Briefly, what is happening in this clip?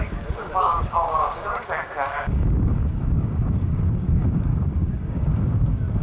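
Boeing F/A-18C Hornet's twin General Electric F404 turbofans running hard in a display pass.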